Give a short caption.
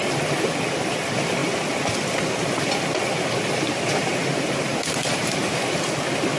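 Clear, shallow stream running steadily over rocks.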